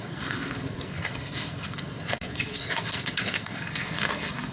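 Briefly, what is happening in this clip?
Scattered light clicks and taps of wooden matchsticks and plastic disposable lighters being handled and dropped onto a cardboard sheet.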